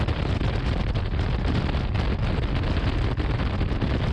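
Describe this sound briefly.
Wind buffeting the microphone: a steady, loud rush of noise with heavy low rumble and no let-up.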